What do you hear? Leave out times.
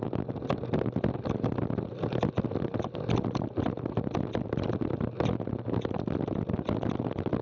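Mountain bike descending rocky singletrack: tyres crunching over loose stones, with the bike rattling in a constant stream of small knocks, and wind on the microphone.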